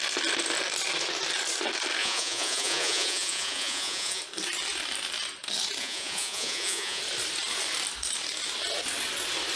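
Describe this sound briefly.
A long chain of dominoes toppling.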